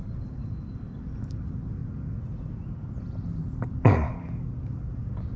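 Steady low background hum, with a man's short vocal sound about three and a half seconds in, falling quickly in pitch.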